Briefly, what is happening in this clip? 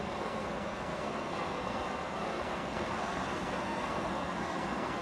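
Foundry machinery running: the steady, loud rumble of a flaskless molding machine and its mold conveying line.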